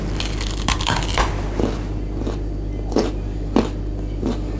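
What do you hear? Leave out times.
Raw carrot being chewed: a string of small crisp crunches throughout.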